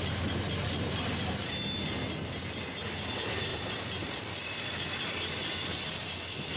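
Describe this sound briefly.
Enclosed autorack freight cars rolling past steadily on the rails.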